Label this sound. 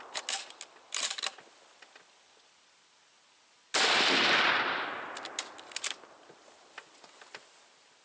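rifle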